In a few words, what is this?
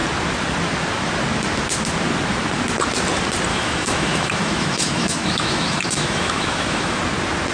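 crackling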